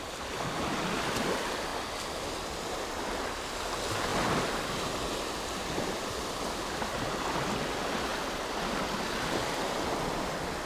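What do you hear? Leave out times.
Sea waves washing around close by.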